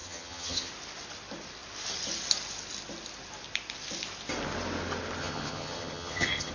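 Water from blended pumpkin pulp, wrung in a cloth tea towel, trickling and dripping into a ceramic bowl, with soft cloth rustling and a few small clicks. It is faint throughout, and a low steady hum comes in about four and a half seconds in.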